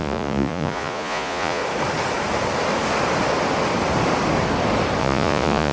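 Steady rushing roar of surf breaking against a rock-armoured seawall, with wind buffeting the microphone in low gusts.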